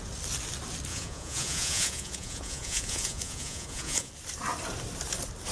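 Hand secateurs snipping through a thin mulberry shoot: one sharp snap about three and a half seconds in and a fainter click near the end, over light rustling of dry grass and twigs being handled.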